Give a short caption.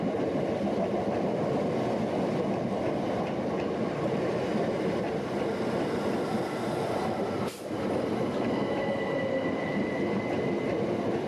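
Great Northern Class 387 electric multiple unit approaching and running into the platform.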